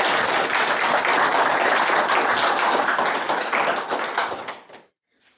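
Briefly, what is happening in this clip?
Audience applauding.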